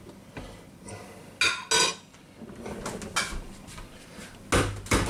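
Cutlery and dishes clinking and knocking: two sharp clinks about one and a half seconds in, then a louder knock near the end.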